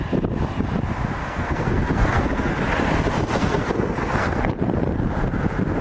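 Wind buffeting the camcorder's microphone: a loud, continuous gusty rumble.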